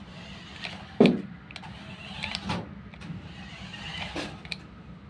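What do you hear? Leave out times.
The small high-speed electric motors and gears of a toy RC F1-style car whir as it drives, rising and easing with the throttle. A few sharp knocks come through.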